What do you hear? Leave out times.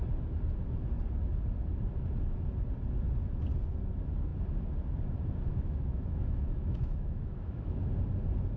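Steady low rumble of road and engine noise inside a moving car, with a few faint ticks.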